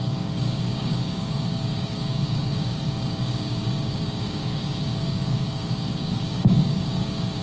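Steady low electrical hum, with a single short thump about six seconds in.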